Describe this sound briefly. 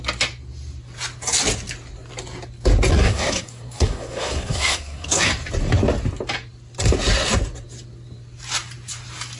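Handling noise from a plastic box fan housing (Lasko Power Plus B20540): irregular thunks, clicks and rubbing as it is held, turned over and shifted.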